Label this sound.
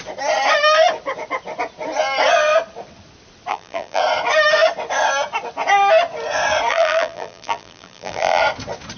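chicken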